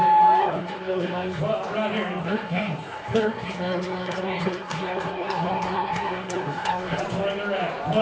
4-H Club Lamb Auction, Santa Cruz County Fair
4-H Club Lamb Auction, 2021 Santa Cruz County Fair, California
4-H, animal, auction, auctioneer, barker, barn, bid, bidding, California, charity, county-fair, cowboy, exhibition, fairgrounds, farm, farmer, field-recording, herder, husbandry, lamb, livestock, market, meat, mutton, ranch, rancher, sale, sheep, youth